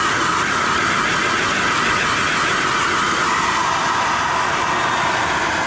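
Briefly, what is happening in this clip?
Model jet's turbine engine running.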